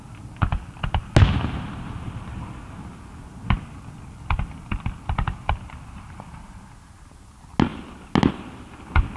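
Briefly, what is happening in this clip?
Aerial fireworks going off.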